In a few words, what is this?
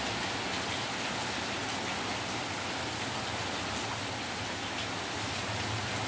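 hiss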